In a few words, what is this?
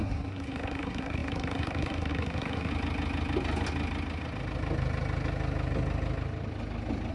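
backhoe engine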